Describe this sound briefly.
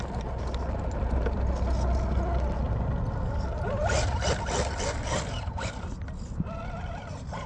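Fusion SE 1800KV brushless motor and drivetrain of a 1/10 RC rock crawler whining under load as it climbs a rock ledge, rising and falling in pitch with the throttle.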